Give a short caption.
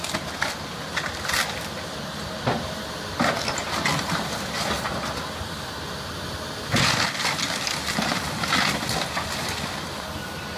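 Excavator demolishing a wood-frame house: the diesel engine runs steadily under irregular cracks, splintering and clattering of wood framing and sheet metal as the bucket and thumb crush and lift the debris.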